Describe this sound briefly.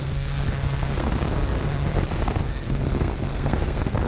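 Yuneec Typhoon G quadcopter's electric motors and propellers, heard from the camera on board: a loud, steady hum over rushing air noise, its pitch shifting slightly as the drone hovers and turns.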